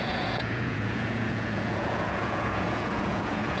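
Steady drone of a Cessna 172's piston engine and propeller heard inside the cabin, with airflow noise. A radio hiss cuts off with a click just after the start.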